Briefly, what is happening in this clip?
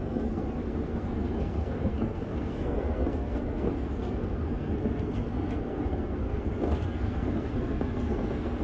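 Running noise inside a Toei 5300 series commuter train car: a steady, loud rumble of wheels on rail and car body, heard through a tunnel for most of it.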